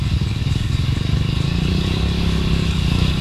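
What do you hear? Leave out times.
ATV engine revving up and down again and again as it churns slowly through a deep mud hole.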